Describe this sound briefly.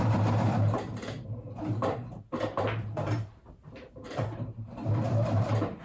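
Electric sewing machine stitching Velcro loop tape onto fabric in stop-start spurts.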